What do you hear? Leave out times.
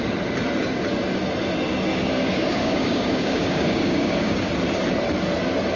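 Freight train's autorack cars rolling past: a loud, steady noise of steel wheels running on the rails.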